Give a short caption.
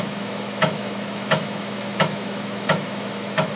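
Amiga 2000 floppy drive reading the Workbench 1.3 disk during a file copy to hard disk.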